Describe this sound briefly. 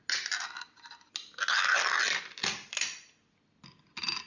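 Handling noises.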